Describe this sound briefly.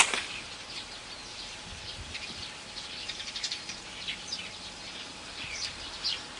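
Softball bat striking pitched balls.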